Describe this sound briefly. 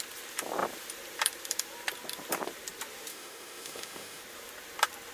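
Metallic clicks, clinks and light scrapes of a sheet-metal computer power supply case and its small parts being handled and taken apart on a wooden board, coming irregularly.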